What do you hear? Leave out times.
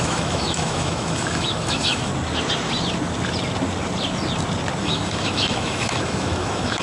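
Small birds chirping on and off over a steady low rumble.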